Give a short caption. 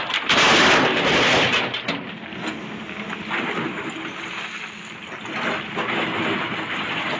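SANY hydraulic excavator working blasted quarry rock.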